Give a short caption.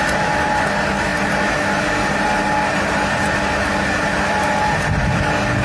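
A LEO three-impeller multistage electric water pump runs with a steady hum. It is running with no water in it, switched on by its automatic pressure controller.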